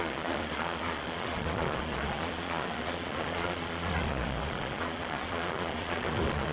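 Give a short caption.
A steady rumbling noise with irregular faint clattering, with no speech.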